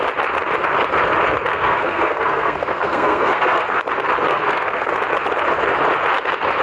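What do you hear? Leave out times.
Steady, even rushing noise of wind and surf along a rocky seashore, with no distinct events.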